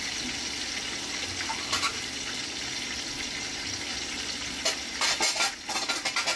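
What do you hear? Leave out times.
Chicken breast pieces shallow-frying in a pan of hot oil, a steady, even sizzle.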